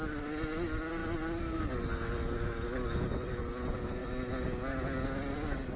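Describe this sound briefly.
Yamaha DT50's small two-stroke single revving as the dirt bike is ridden, its pitch rising and falling with the throttle.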